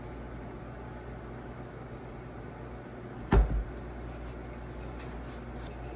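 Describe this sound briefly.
Kitchen items being handled and set down over a steady low hum.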